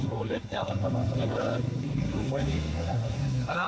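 A man talking over the low, steady drone of a road vehicle's engine, which shifts in pitch in the second half.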